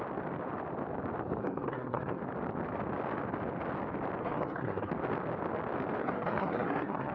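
Steady wind rushing over the microphone of a camera carried on a bicycle ridden at about 40 km/h.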